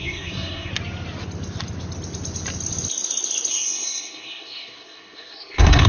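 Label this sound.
birds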